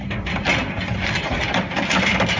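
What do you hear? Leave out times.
Irregular clicks, knocks and rubbing as a flexible gas connector's metal nut is handled and fitted onto the threaded inlet of a water heater's gas control valve.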